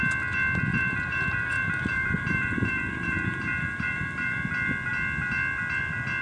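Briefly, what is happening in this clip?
Railroad crossing warning bell ringing steadily as the crossing signals are activated for an approaching train, over a continuous low rumble.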